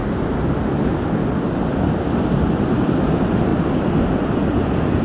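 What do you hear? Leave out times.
Ocean surf washing in over a flat sandy beach: a steady, even rush of breaking waves and foam.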